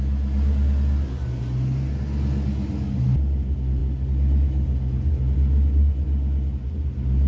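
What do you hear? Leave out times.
AMC 360 cubic-inch (5.9 L) V8 running steadily at idle, a deep continuous rumble with no revving.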